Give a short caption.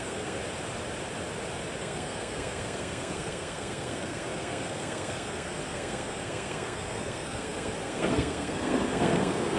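E001 series 'Train Suite Shiki-shima' passenger train passing, its wheels clattering over the rail joints.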